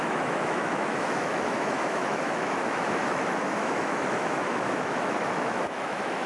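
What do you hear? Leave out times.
Ocean surf.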